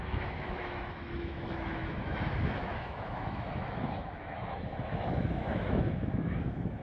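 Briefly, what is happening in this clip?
A Cessna Citation Latitude business jet's twin turbofans run as it lands.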